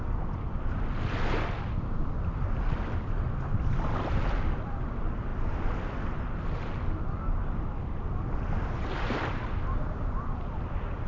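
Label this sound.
waves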